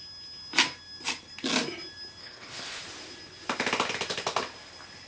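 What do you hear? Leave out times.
Stepper motor driving a model railway turntable: a few sharp clicks.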